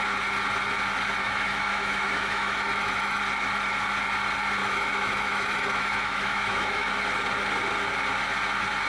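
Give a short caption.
Mini mill spindle motor running steadily with a small twist drill boring a hole into a brass bush, a steady whine with fixed tones.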